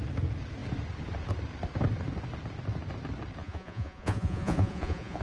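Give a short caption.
Aerial fireworks going off.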